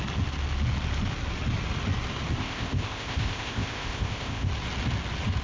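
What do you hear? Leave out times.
Heavy hurricane rain hitting a moving car's windshield and body, heard from inside the cabin, over an uneven low rumble from the car and the wind.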